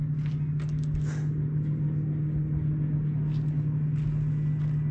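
A steady engine drone holding one even low pitch and growing slightly louder, with a few faint clicks over it.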